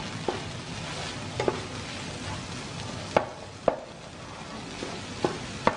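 Egg fried rice being stir-fried in a nonstick frying pan: a steady sizzle, with a wooden spatula scraping and tapping against the pan about seven times, the sharpest taps around the middle.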